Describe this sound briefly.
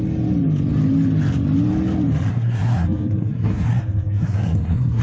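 Demolition derby car's engine heard from inside the stripped cab, revving up and down again and again, with repeated knocks and metal clatter as the car hits and scrapes other cars.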